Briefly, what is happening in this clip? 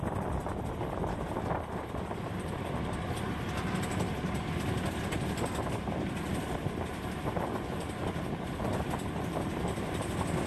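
Malcolm Moore narrow-gauge locomotive running down the line, heard from on board: a steady engine and running noise with no marked changes.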